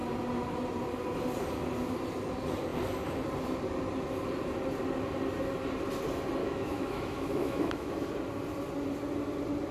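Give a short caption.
R62A subway train heard from inside the car while running at speed: a steady whine over the rumble of wheels on the rails.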